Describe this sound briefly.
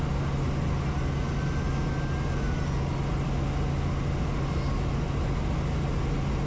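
Steady drone of a helicopter's engine and rotors heard inside the cabin, with a strong low hum that holds constant throughout.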